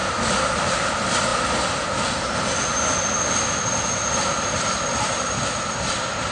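Tank cars of a freight train rolling away over jointed track: a steady rumble with regular wheel clicks over the rail joints and a steady high ring, slowly fading. A thin high whistle-like tone comes in about two and a half seconds in.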